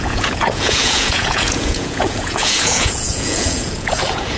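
Water splashing and sloshing in irregular surges as a hooked catfish is fought in, louder about a second in and again past the middle.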